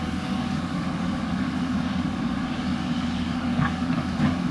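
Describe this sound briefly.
Hyundai 220 crawler excavator's diesel engine running steadily as it digs into a hillside.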